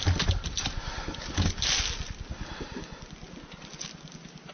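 A landed walleye flopping on the landing net and carpeted boat deck: a few dull thumps and slaps with clicks in the first two seconds, then soft clicking and rustling of the net mesh as a hook is picked out of it.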